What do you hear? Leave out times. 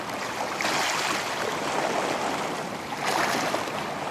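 Ocean waves breaking on a beach.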